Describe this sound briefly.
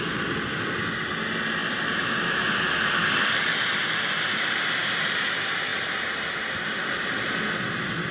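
KingTech K60 model jet turbine running on the ground.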